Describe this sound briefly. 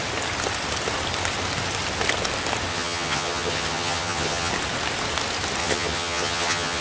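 Steady rain falling, with many separate drops ticking through the constant hiss.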